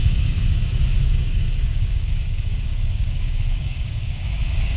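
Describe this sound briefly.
Kymco Like 125 scooter being ridden, heard from the rider's seat: a steady low rumble of the small engine and road and wind noise, rising and falling in pitch at times as the throttle changes, with other traffic around it.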